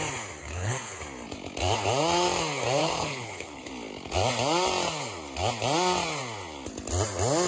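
Two-stroke chainsaw revved up and down again and again, about once a second, as it cuts brush.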